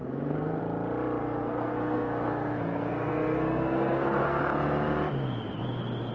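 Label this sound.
motorcycle exhaust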